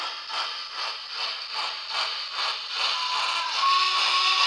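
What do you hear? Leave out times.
Hornby DCC sound decoder in a model Princess Coronation class steam locomotive, playing steam-engine chuffs as the train pulls away.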